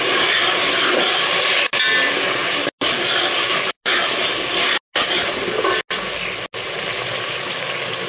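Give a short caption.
Tomato purée sizzling as it fries in mustard oil in a steel pot, stirred with a steel ladle that scrapes against the pot.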